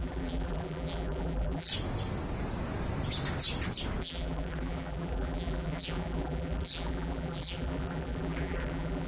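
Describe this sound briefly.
Eurasian tree sparrow chirps.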